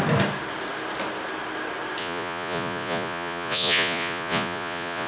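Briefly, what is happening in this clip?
Padlock and metal hasp on a plastic cash box clinking and rattling as they are handled.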